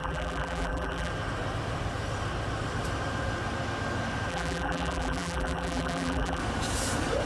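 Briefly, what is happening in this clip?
A freight train hauled by three diesel locomotives with coal hopper wagons approaches and passes, its engines' low drone building steadily louder.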